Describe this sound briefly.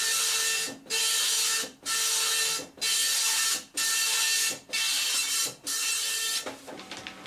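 Dot matrix printer printing.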